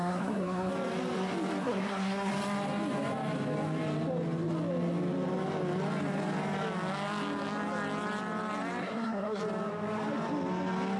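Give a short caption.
Several autocross race cars' engines running hard on a dirt track, their overlapping engine notes rising and falling as the drivers rev up and lift off.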